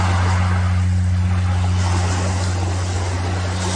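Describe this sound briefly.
Boat engine droning low and steady offshore.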